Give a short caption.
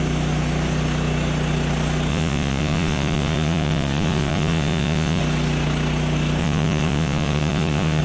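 Kohler engine on a Woodland Mills HM130 portable bandsaw mill running at full throttle while the blade saws through a red pine log.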